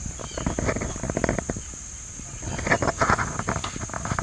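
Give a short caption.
Steady high-pitched drone of insects such as crickets, under irregular crackling, clicks and knocks close to the microphone.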